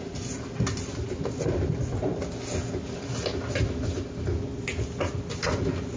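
Silicone spatula scraping cake batter off a stand mixer's stainless steel bowl and paddle beater: faint, irregular scrapes and light clicks, with two sharper taps about four and a half seconds in.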